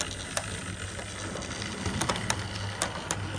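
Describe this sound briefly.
Model train pulling away and running past on the layout track.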